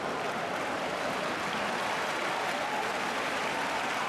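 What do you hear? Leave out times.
Large sumo arena crowd applauding steadily, with voices in the crowd mixed in with the clapping.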